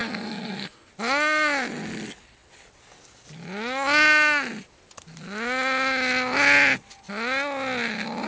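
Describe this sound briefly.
Domestic cats fighting.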